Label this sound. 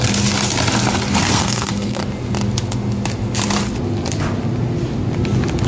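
chip bag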